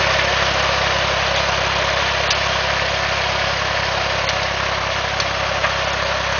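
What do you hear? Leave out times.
Massey Ferguson 35X tractor's three-cylinder Perkins diesel engine running steadily under load as it pulls a planting implement through the soil.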